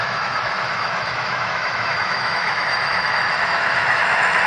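HO-scale model train rolling along the track: a steady rushing rumble of wheels and motor with a thin high whine, growing louder as the locomotive nears.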